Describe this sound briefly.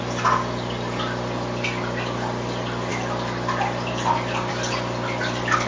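Aquarium running: a steady low hum from its pump or filter, with scattered small drips and splashes of water at irregular moments.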